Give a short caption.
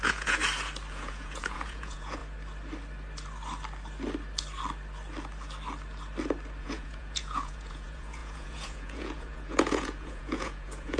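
Crushed ice crunching as it is scooped with a metal spoon and chewed, a long run of short crisp crunches at irregular spacing, coming in clusters, over a faint steady low hum.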